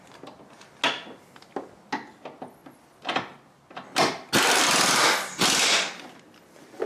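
Small air impact wrench hammering engine mount bolts snug. It fires in short bursts about half a second in, around three and three and a half seconds in, then one longer burst lasting a little over a second near the end.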